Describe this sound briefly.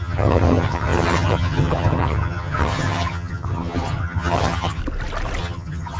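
Water sloshing and splashing as someone moves through shallow marsh water.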